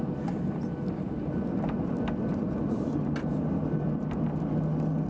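Cabin noise inside a Boeing 737-800 taxiing: the steady rumble of its CFM56 turbofan engines and airframe, with a low hum that grows stronger about three seconds in and a few light clicks and rattles.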